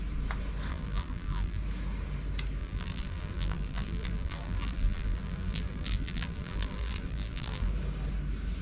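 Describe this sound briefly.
Screwdriver driving small metal screws into a Mercury outboard carburetor's primer assembly: scattered light clicks and scrapes of metal on metal, coming in clusters, over a steady low hum.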